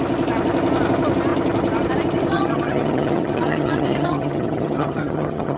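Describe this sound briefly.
A motor boat's engine running steadily with a constant hum, along with people's voices.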